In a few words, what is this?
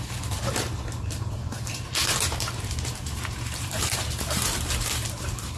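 handling noise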